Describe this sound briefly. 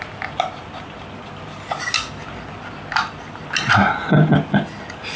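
Light clicks and taps of a plastic end piece and a metal power bank casing being handled and pushed together.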